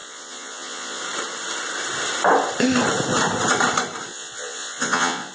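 Chicken pieces sizzling in a frying pan, with a stretch of stirring and scraping in the pan from a little before halfway.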